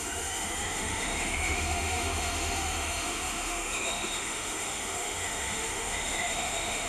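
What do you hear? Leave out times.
WDG4D diesel locomotive's EMD 16-cylinder two-stroke engine starting up: a whine rising in pitch.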